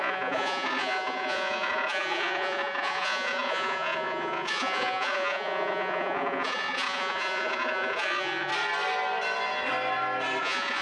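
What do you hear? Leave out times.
Peal of a set of eight church bells in C, cast by Pasquale Mazzola in 1879, swinging and striking in quick overlapping succession so that the ringing tones run together without a break.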